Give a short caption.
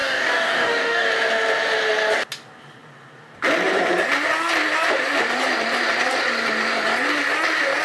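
Electric blender grinding coriander, garlic, green chillies, cumin, salt and a little water into chutney, run in two bursts.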